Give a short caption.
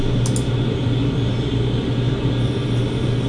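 Room tone: a steady low hum with a few faint clicks from computer mouse or keyboard use while a web browser is worked.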